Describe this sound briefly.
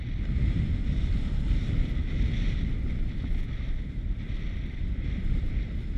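Wind rushing over a helmet-mounted camera's microphone as a mountain bike descends fast on a dirt trail, with the tyres rolling and the bike rattling over the dirt underneath.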